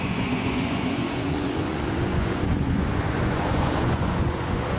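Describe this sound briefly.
Jet airliner on final approach passing low overhead.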